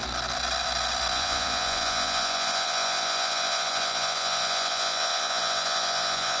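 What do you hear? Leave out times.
Small DC motor spinning a plastic propeller, giving a steady whirring hiss.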